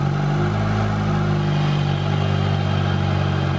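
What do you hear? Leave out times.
Volkswagen Mk7 Golf 1.8T turbocharged four-cylinder, now fitted with an IS20 turbo and a catless downpipe, idling steadily just after its first start on the new turbo and stage 2 tune.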